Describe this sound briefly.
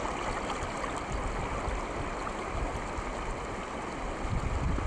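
Steady rushing of flowing creek water.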